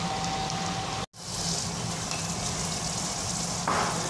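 Beef liver curry sizzling and bubbling in a metal pot while it is stirred with a metal spoon, with one louder scrape of the spoon against the pot about three and a half seconds in. The sound cuts out briefly just before a second in.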